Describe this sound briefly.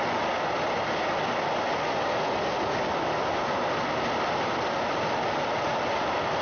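A freight train of covered wagons passing through the station at speed.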